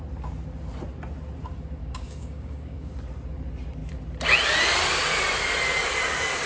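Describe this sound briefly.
Handheld electric polisher with a round pad buffing a Venetian plaster panel.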